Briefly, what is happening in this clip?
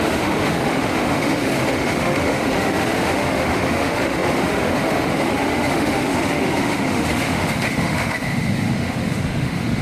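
Diesel-hauled ballast train passing close by, the locomotive engine and loaded wagons rumbling over the rails.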